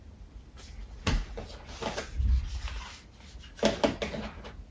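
Handling noise: a few scattered light clicks and knocks, with a dull thump about two and a half seconds in and the sharpest click near the end.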